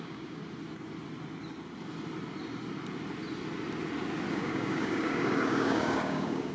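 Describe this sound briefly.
Road traffic: a steady rumble from vehicles.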